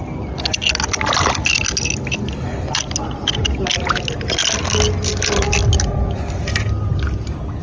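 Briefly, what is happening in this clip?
Blood clam shells clicking and clacking against each other in a hand, with small wet splashes in shallow water.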